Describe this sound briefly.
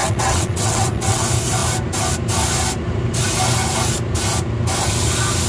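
Hiss of a small compressor-fed siphon-cup spray gun spraying water-based paint onto a model boxcar, the trigger let off and pressed again many times in short bursts. A steady low hum runs underneath.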